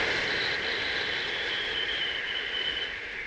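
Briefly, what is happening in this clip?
A 1962 Triumph Herald 1200 driving along, heard through a camera mounted outside on the car body: a steady rush of wind and tyre and road noise.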